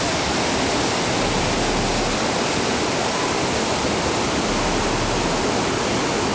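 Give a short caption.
Large waterfall and the wide rocky river below it: a loud, steady rush of falling water.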